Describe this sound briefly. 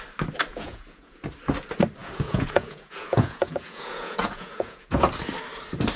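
Irregular knocks, clicks and scrapes of a caver scrambling over loose rock in a tight cave passage, with breathing between them.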